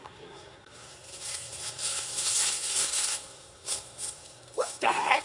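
Rustling and crashing noise through dry leaves and brush for a couple of seconds, with a sharp knock about three and a half seconds in, then a short rising vocal cry near the end.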